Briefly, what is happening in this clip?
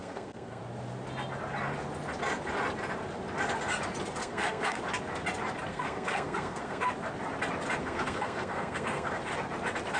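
Inside a bus cabin, with many irregular rattles and clicks over the bus's engine running.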